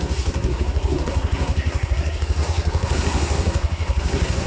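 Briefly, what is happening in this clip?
Yamaha NMAX 125 scooter's single-cylinder four-stroke engine idling with a fast, even low pulsing.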